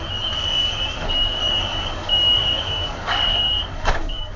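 Metro door-closing warning beeps: a high tone sounding about once a second, each beep about half a second long, over the train's steady low hum. About four seconds in the doors shut with a loud thud, followed by one short beep.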